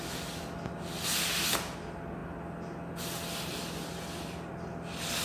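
Sheets of paper sliding against each other and the board, several soft rustling swishes over a faint steady hum.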